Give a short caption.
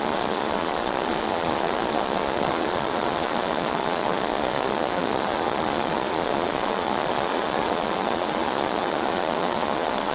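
Fast water of river rapids rushing steadily.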